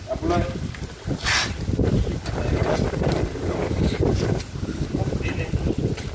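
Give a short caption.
Hammer and chisel knocking into a plastered masonry wall, chiselling out the cracks so they can be filled with cement.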